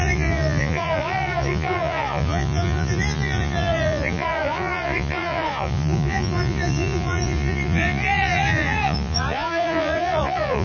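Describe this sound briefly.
An amplified voice carries on without a break through the loudspeaker horns. Under it runs the steady low hum of many scooter and motorcycle engines.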